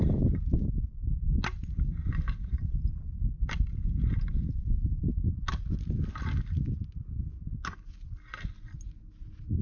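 Sharp strikes of a hand tool, about one every two seconds, each followed about half a second later by a short scraping rustle, with a low rumble underneath.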